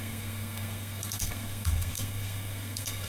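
A handful of short, sharp clicks from a computer keyboard and mouse in the middle stretch, over a low steady hum.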